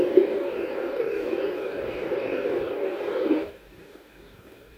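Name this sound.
rushing noise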